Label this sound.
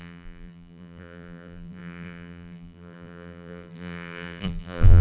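breathing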